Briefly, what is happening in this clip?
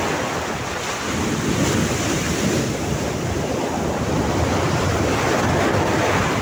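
Mediterranean Sea waves breaking and washing over a flat rock ledge.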